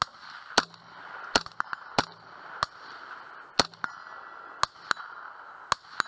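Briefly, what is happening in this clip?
Gunfire from a night rifle and pistol drill.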